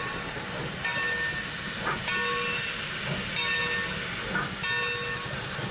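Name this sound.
locomotive bell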